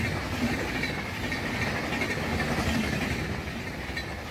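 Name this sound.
train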